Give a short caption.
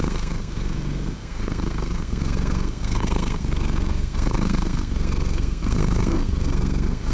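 Domestic cat purring steadily close to the microphone, the purr swelling and fading with each breath, under soft scratchy rustles of fingers working through its fur.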